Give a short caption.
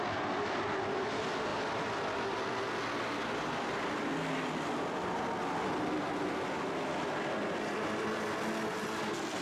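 Engines of a pack of dirt-track race trucks running at speed around the oval: a continuous loud drone whose pitch wavers up and down as the trucks go through the turns.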